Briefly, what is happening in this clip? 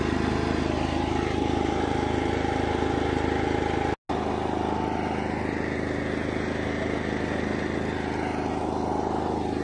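A steady engine-like mechanical drone.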